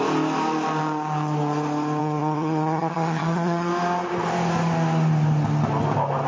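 Historic saloon race car's engine held at high revs under full throttle as it accelerates past up the hillclimb course. The note dips briefly about four seconds in.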